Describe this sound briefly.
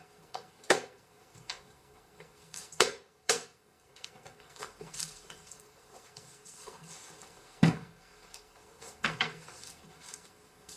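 Irregular knocks, clicks and clatter of a Dell UltraSharp 2515H monitor and its metal stand being handled and fitted together on a tabletop, with short stretches of rustling.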